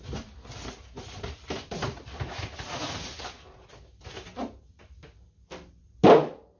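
Cardboard box and packing rustling and knocking as things are lifted out of the box, with one loud thump near the end.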